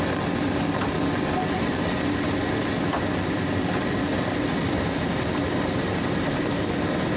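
2002 Carrier Infinity single-stage, three-burner 75,000 BTU gas furnace running with its covers off: burners lit and inducer fan running, a steady rushing noise over a constant low hum.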